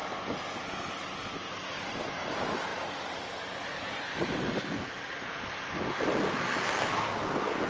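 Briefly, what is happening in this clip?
Wind buffeting the microphone over road noise from a moving vehicle, a loud rushing sound that rises and falls in several swells.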